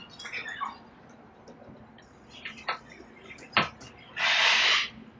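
Sulphur-crested cockatoos chewing the wooden verandah rail: scattered sharp cracks and clicks of beak on wood. Near the end come two harsh screeches about a second apart.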